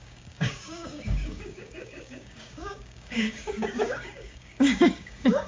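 People laughing and chuckling in short bursts, loudest about five seconds in.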